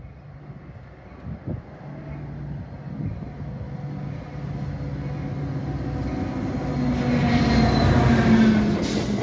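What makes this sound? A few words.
train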